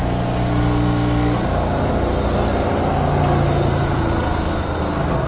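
Hydraulic pump unit running steadily, pushing pressurized fluid into the coax cable to drive its core out through the extraction fitting; its hum changes tone about one and a half seconds in.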